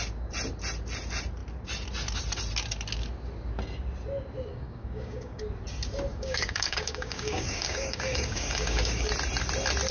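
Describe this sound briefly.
Aerosol spray-paint cans spraying onto a board: a run of short spray bursts.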